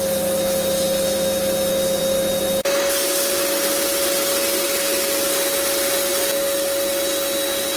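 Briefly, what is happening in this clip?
Sandblasting cabinet at work on a metal revolver frame: a steady hiss of the abrasive blast gun over the constant hum of the cabinet's motor.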